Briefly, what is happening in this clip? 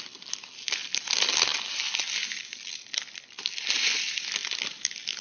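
Thin plastic salad-kit topping packets crinkling and tearing as they are opened and shaken out over a plate.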